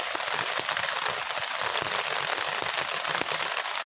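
Wild fern shoots sizzling and crackling as they cook in a pot on a portable gas stove, a steady spitting hiss full of fine pops. It breaks off abruptly near the end.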